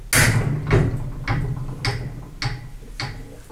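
Pendulum impact tester's half-kilogram hammer striking a 3D-printed PLA test bar once, sharply, about a third of a second in. A run of fainter ticks follows about every half second and dies away as the swing settles. The bar takes the blow without breaking.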